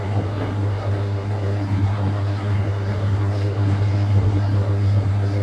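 Siemens front-loading washing machine running, its drum turning with water sloshing inside over a steady low motor hum. A faint high tick repeats about twice a second.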